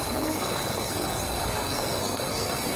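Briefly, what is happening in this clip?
Night insects calling.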